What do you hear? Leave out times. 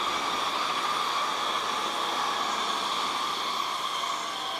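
Two coupled TER regional passenger multiple units passing at speed.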